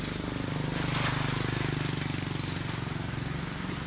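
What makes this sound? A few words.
motorcycle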